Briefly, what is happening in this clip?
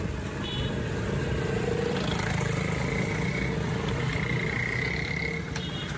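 Motorcycle ride.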